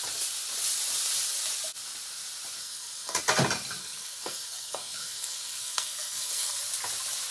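Mangetout and peppers sizzling in a hot non-stick frying pan, stirred with a slotted spatula that knocks and scrapes against the pan several times, loudest about three seconds in. The sizzle cuts off suddenly near the end.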